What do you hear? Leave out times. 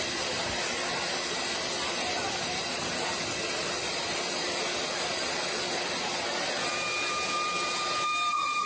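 Vintage steam locomotive venting steam.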